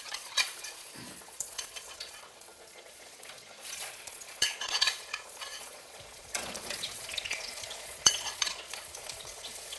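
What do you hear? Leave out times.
Potato pieces shallow-frying in hot oil in a frying pan.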